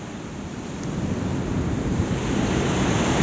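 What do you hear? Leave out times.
Ocean surf on the beach.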